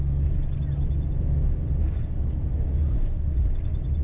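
Steady low rumble of a coach's engine and tyres on the road, heard from inside the passenger cabin at highway speed. A low hum in the rumble drops out a little under halfway through.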